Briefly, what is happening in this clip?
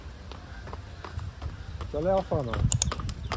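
A horse's hooves clopping as it walks up and stops close by.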